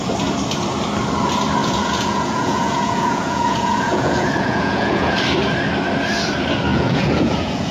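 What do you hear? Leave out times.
Kawasaki-built SMRT C151 metro train running on elevated track, heard from inside the car: a steady rumble of wheels on rail.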